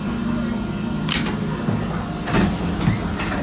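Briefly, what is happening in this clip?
Otis Series 1 elevator in operation right after a car call to floor 1: a steady low hum with several sharp clicks and knocks.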